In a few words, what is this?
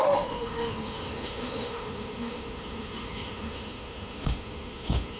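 elephant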